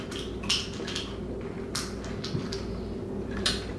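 Warheads hard candies clattering against a ceramic bowl as a hand picks through them: a handful of short, sharp clicks and rattles spread over a few seconds.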